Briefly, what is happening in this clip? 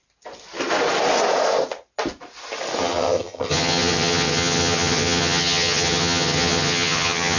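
Short, irregular scraping and rubbing as wood chips and rubble are swept across the floor.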